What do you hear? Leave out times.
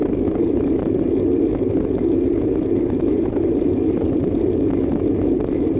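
Steady road and engine noise of a moving vehicle, even throughout.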